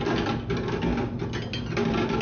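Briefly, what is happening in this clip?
Metal spatulas scraping and tapping on a chilled cold-stone plate as ice cream is mixed and chopped.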